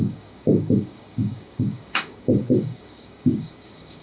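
Writing on a board: a string of short, faint pen strokes, about two to three a second, with one sharp tap about two seconds in.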